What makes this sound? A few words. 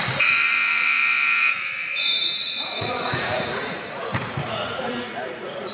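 buzzer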